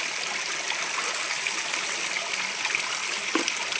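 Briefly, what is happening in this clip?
Steady trickling and running water of a koi pond, with a few brief splashes at the surface where the koi crowd.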